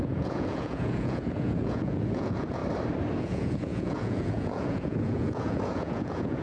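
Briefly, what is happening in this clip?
Dense, steady din of many distant firecrackers and fireworks going off across the city at once: a continuous crackle of small pops over a low rumble, with no single bang standing out.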